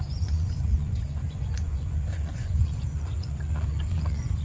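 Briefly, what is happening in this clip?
Close-miked eating of steamed snails: chewing and wet mouth sounds over a steady low rumble.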